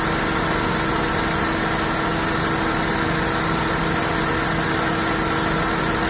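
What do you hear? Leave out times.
Perkins-engined 500 kVA diesel generator set running steadily at constant speed, a loud even drone with a constant hum at one pitch.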